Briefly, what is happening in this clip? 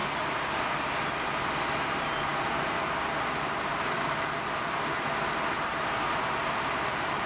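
Fire truck engine running steadily at the fire scene, a constant drone with a steady whine in it, as it drives the pump and aerial.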